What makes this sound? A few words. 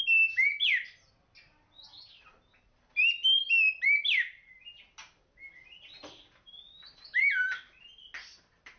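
magpie-robin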